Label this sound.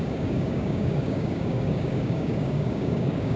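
car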